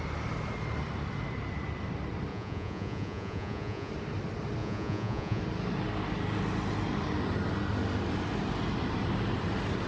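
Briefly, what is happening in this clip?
Distant Boeing 737 jet engines running at low power as the airliner taxis and lines up on the runway: a steady rumble and hiss with a faint high whine now and then.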